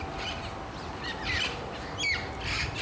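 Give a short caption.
A flock of wild parrots squawking: harsh, loud calls one after another, some overlapping, all the way through.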